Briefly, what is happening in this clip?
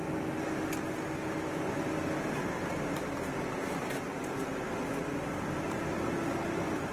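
Inside a moving city bus: steady engine and road noise with a hum whose pitch slowly rises and falls a few times, and a few light rattles.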